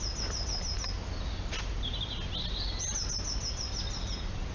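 Songbirds singing. Twittering notes are followed, about three seconds in, by a fast high trill of some nine notes lasting about a second and a half, over a faint steady low rumble.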